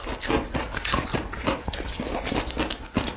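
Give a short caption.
A person chewing mouthfuls of crushed ice close to the microphone: dense, rapid crunching and crackling, with a spoon digging into the icy mass in the bowl.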